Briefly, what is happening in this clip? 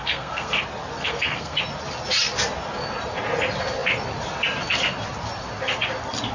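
A flock of red-winged blackbirds calling.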